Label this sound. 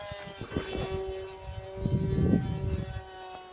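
RC airplane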